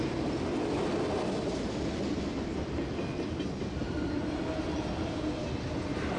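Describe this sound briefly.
Autorack freight cars rolling past close by: steady rumble of steel wheels on the rails.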